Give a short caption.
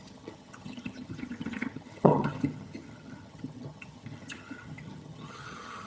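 A person drinking beer from a glass: small sipping and swallowing sounds.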